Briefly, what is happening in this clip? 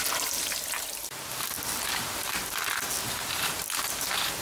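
Food and kitchen utensils being handled.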